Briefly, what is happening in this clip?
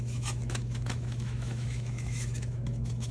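Hands crushing and crumbling EasyGrip reformed gym chalk, the powder and hard flakes giving a dense crunchy crackle and scrape with many small sharp snaps. A steady low hum runs underneath throughout.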